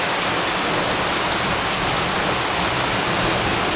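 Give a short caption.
Steady heavy rain.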